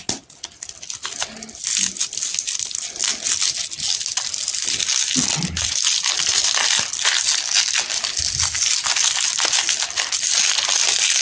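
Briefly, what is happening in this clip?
A crinkly plastic candy wrapper being twisted, torn and peeled off a small lollipop by hand: continuous dense crackling and rustling with many small sharp crackles.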